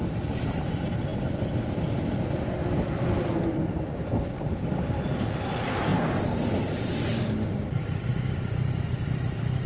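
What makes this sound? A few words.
motorcycle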